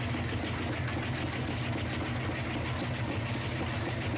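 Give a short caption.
Washing machine running with a loud, steady low rumble and rattle.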